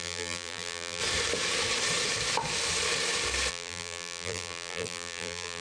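Sliced red onion and garlic sizzling steadily in hot oil in a pressure cooker pot while being stirred with a wooden spatula. The spatula knocks against the pot a few times, most sharply about two and a half seconds in and near the end.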